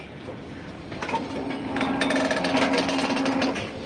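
Electric rebar bending machine running as its turntable bends a bundle of steel reinforcing bars. It starts with a click about a second in, hums steadily for about two and a half seconds, then stops near the end.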